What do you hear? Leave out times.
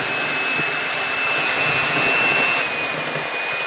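Electric hand mixer running steadily with a high motor whine, its twin wire beaters whipping cold milk and whipped-cream powder in a glass bowl until the cream thickens.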